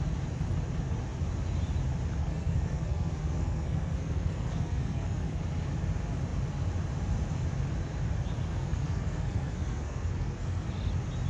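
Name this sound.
wind noise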